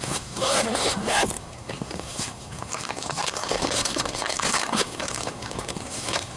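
Backpack zipper pulled open in several short runs, with a plastic map bag rustling as it is drawn out of the pack.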